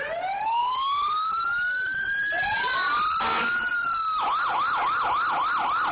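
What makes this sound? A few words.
siren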